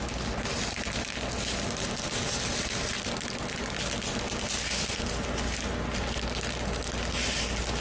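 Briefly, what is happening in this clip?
Plastic bags of diamond painting drills crinkling and crackling as they are handled and rolled up, with irregular small crackles throughout.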